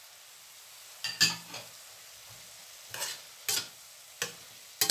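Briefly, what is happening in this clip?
Bean sprouts, tofu and spring onions sizzling in a metal frying pan as a metal slotted spatula stirs them.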